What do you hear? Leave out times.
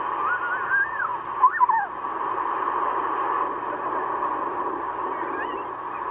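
Surf breaking and washing up a beach, a steady rushing noise.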